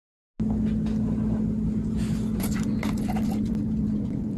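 A brief dead silence, then a steady low hum with a few faint clicks and taps as a metal spatula lifts a cheese-covered enchilada out of a glass baking dish.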